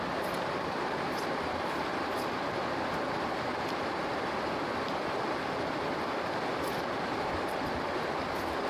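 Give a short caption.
Rushing stream over rocks.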